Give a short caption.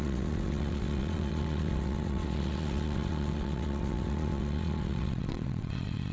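Yamaha WR155R's single-cylinder four-stroke engine running through a Norifumi Rocket 4 aftermarket exhaust while the bike is ridden.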